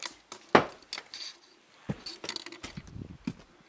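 Irregular clicks and knocks of footsteps and camera handling while walking, with one sharper knock about three-quarters of a second in.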